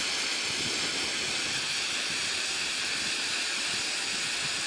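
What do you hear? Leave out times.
Ground fountain fireworks spraying sparks with a loud, steady hiss.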